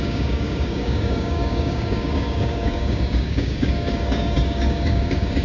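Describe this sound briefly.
Freight cars of a passing freight train rolling by at speed: tank cars and covered hoppers rumbling and rattling, with wheels clicking over the rail joints.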